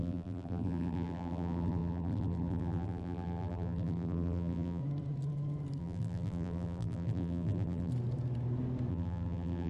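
Snowmobile driving through deep, heavy slush, its pitched drive note rising as it pulls away and then holding a steady drone.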